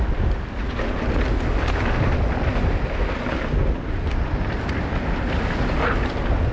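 Wind buffeting the microphone of a camera riding along on a mountain bike, with the tyres running over the trail and small clicks and rattles from the bike.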